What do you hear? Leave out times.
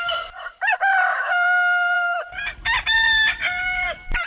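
Roosters crowing one after another, about a dozen loud crows packed back to back.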